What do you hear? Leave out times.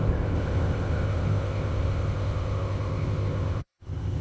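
Benelli TNT 300 parallel-twin engine running at a steady cruise, heard from the rider's position.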